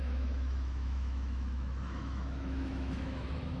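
Steady low rumble of road traffic, with a vehicle's engine hum standing out for a second or so past the middle.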